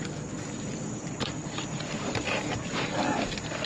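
Handling noises as a caught redfish is measured: one sharp click about one and a half seconds in and a few softer taps, over a steady low hum.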